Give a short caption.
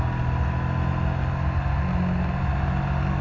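Sportbike engine heard from the rider's seat at track speed, over a steady rush of wind: the engine's pitch climbs as it accelerates out of corners, drops as it slows for the next bend, and holds steady on the straight between.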